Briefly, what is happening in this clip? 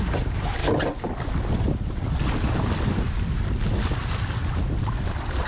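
Strong wind buffeting the microphone over splashing water as a hooked black marlin thrashes at the side of the boat, with several short splashes standing out.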